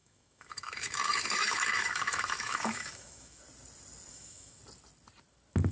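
Cola poured from a bottle into a glass, splashing and fizzing for about two seconds, then a softer fizz of bubbles that fades away. A short knock comes near the end.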